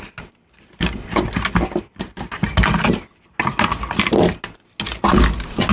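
Metal and plastic parts of a Mitsubishi HS-700 VCR's tape-transport mechanism clicking and clattering as they are handled and lifted apart. It comes in several bursts of rattling, starting about a second in.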